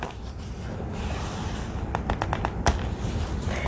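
Hands creasing a folded paper journal page: soft paper rubbing and rustling, with a quick run of small clicks a little past halfway and one more click shortly after.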